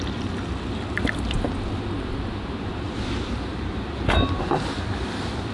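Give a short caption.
Stainless steel camping mugs clinking against each other and set down on a wooden table.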